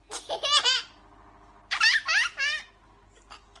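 High-pitched laughter in two bouts: one just after the start and another about two seconds in.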